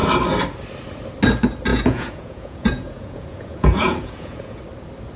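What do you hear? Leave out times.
Kitchen knife knocking on a plastic cutting board and clinking against a small ceramic bowl as chopped greens are scraped off the blade into it: a series of separate knocks, clinks and short scrapes.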